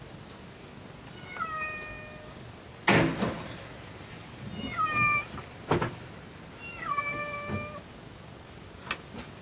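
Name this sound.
cat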